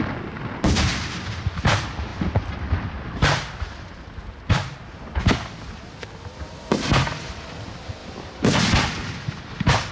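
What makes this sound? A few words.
fireworks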